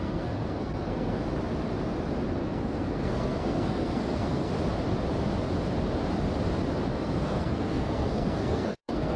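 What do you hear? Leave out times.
Flood-swollen South Fork Merced River rushing through whitewater rapids: a steady, loud noise of churning water.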